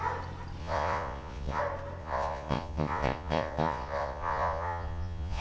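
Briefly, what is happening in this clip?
Dogs barking and yelping over and over, many short calls close together.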